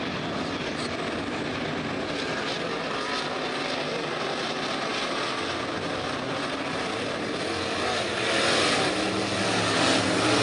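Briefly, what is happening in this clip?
A field of IMCA Modified dirt-track race cars' V8 engines running hard as the pack laps the track.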